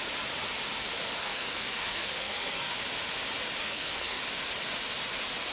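Waterfall pouring down a rock face: a steady, even hiss of falling water.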